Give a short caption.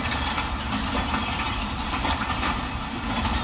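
A steam locomotive recording playing through a Toyota Prius's stock car-audio speakers, heard inside the parked car's cabin: a train running, with a steady rumble and a stream of clicks.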